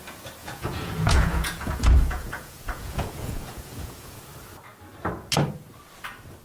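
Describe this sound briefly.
Knocks and thumps of a built-in cupboard being opened and rummaged in.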